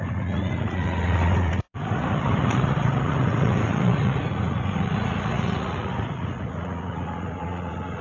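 Motor scooter engines running as scooters pass close along the street, loudest in the first half, then fading away. The sound drops out for a moment about one and a half seconds in.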